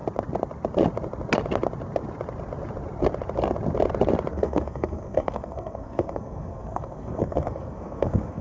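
Wheels rolling over paving slabs, with irregular clicks, knocks and rattles as they cross the slab joints.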